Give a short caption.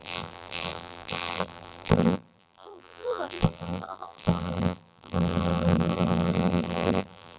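An aerosol body-spray can gives several short hisses.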